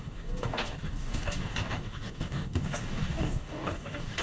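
Steady low rumble with scattered, irregular sharp clicks and knocks as a spinning reel is cranked in on a small boat.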